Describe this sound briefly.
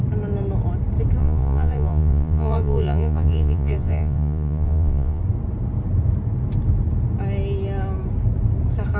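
Car cabin road noise while driving: a steady low rumble from the tyres and engine heard inside the moving car.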